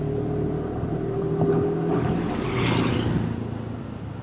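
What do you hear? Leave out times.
A motor vehicle passing slowly at close range.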